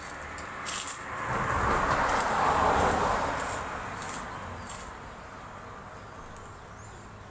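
A vehicle passing by on the road, its noise swelling to a peak about three seconds in and then fading away, with a few light clicks.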